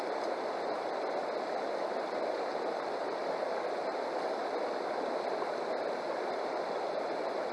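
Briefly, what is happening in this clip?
Shallow river water rushing steadily over rocks and through a Keene sluice box set in the current.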